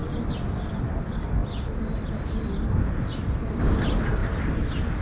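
Small birds chirping: short high notes that slide downward, repeated several times a second, over a steady low outdoor rumble.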